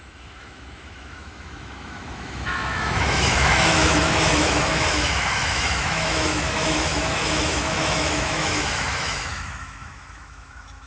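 JR East E657 series electric limited-express train passing at speed: the rush of wheels on rail and the hum of its motors build up, stay loud with a regular rhythmic pulse for about six seconds as the cars go by, then fade away quickly.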